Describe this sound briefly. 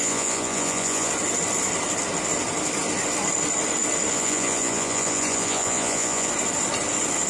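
Gantry crane with an electric hoist running steadily as it carries a stack of concrete railway sleepers: a continuous mechanical hum with a steady high whine over it.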